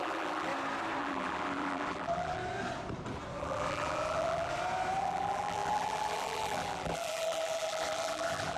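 Supercar engines at high revs speeding past on a race track, their note climbing steadily as they accelerate. The sound changes abruptly twice as one car's note gives way to another's.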